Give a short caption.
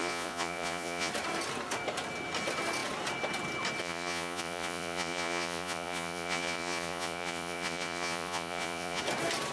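Photocopier making a run of copies.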